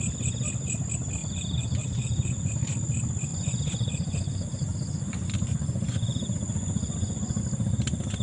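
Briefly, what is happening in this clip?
Night insects calling: a continuous, rapid, high-pitched trill.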